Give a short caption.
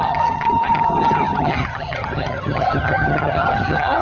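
Voices of spectators and coaches calling out across a floodlit flag football field, with no clear words, over a low steady hum.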